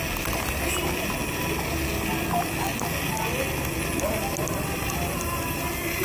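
Street ambience: a steady low hum of traffic with faint voices of passers-by and a few sharp clicks.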